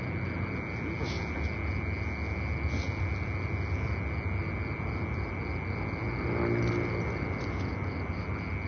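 Crickets and other night insects trilling in one steady high-pitched chorus over a continuous rushing noise.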